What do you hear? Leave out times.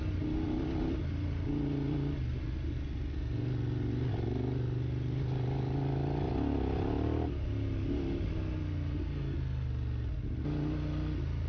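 Adventure motorcycle engine pulling the bike along a gravel dirt road. The revs rise and fall repeatedly, dropping back sharply a few times as the rider eases off or shifts.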